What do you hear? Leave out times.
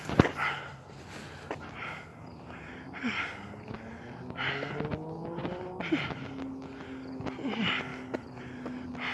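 A man's heavy, laboured breathing from exertion, with his footsteps.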